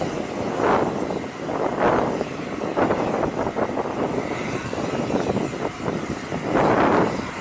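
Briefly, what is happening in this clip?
Uneven rushes of wind and machinery noise, swelling and fading.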